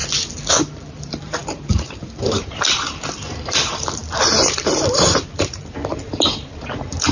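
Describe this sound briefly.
Close-up mouth sounds of eating a curried chicken drumstick by hand: biting meat off the bone and chewing, with many short wet clicks and smacks.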